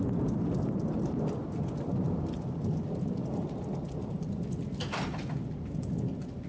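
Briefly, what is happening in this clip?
Steady rain falling.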